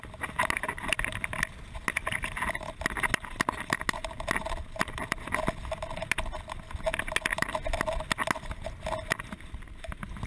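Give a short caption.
Mountain bike rolling fast over a rough, leaf-strewn dirt track, the bike and camera rattling with dense, irregular knocks and clicks from the bumps over a steady rumble of tyres on the ground.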